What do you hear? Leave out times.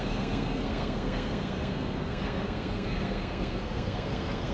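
Diesel-hauled container freight train passing close by: the rumble of the locomotives' engines and the rolling wagons, with occasional wheel clacks.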